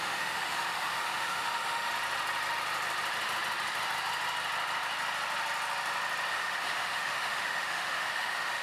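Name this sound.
motorcycle engine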